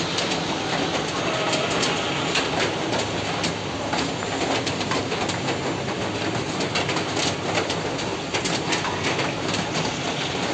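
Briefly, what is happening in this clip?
Steady heavy rain with fine dripping and pattering, a dense even hiss.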